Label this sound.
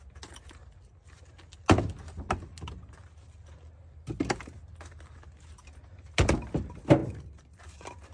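firewood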